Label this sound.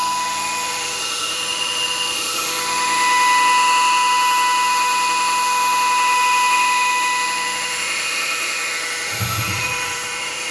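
machine spindle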